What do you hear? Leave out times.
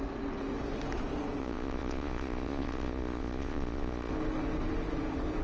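Giant Trance 29 mountain bike rolling at speed: knobby tyres humming, with wind rumble on the helmet camera.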